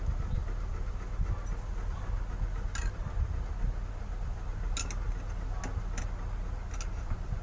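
A knife and a ceramic plate tapping against a metal pan while set jelly is cut and lifted out: about six short, light clicks in the second half, over a steady low rumble.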